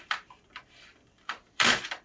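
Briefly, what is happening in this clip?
Metal skimmer and wire spider clinking and scraping against a stainless stockpot and an aluminium sheet pan as wet bones and vegetables are lifted out of the stock and dropped onto the pan, with liquid dripping and splashing. Scattered knocks and clinks throughout.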